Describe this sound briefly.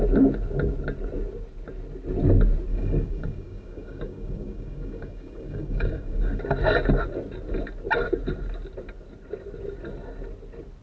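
Water sloshing and lapping against a small sailboat's hull under a low rumble, with irregular knocks, clicks and scrapes as the wooden daggerboard is pulled up out of its trunk and handled.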